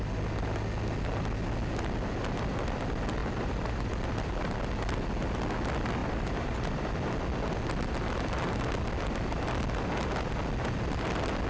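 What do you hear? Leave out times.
Motorcycle riding at speed: heavy wind rushing over the microphone, with the engine running steadily underneath.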